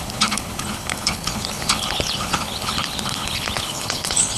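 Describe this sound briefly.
Scattered sharp clicks and light knocks from a brass oil lantern being handled and worked on.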